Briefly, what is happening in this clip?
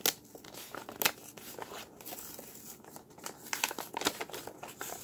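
A sheet of drawing paper handled close to the microphone: irregular crinkling and rustling.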